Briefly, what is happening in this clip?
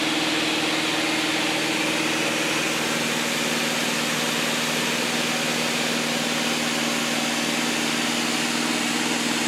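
Light single-engine propeller plane's engine and propeller droning steadily in cruise flight, heard inside the cockpit: an unbroken drone with a few held tones under a broad hiss.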